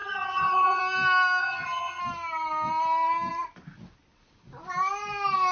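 A cat yowling in two long, drawn-out calls, each held at a nearly steady pitch for three to four seconds, with a break of about a second between them.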